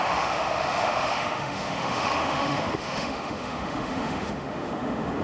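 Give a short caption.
Airbus A380's four jet engines as the airliner taxis past.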